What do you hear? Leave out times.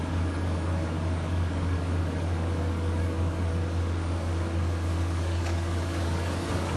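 Heavy hydraulic excavator's engine running with a steady low drone while it digs and loads wet dredged mud.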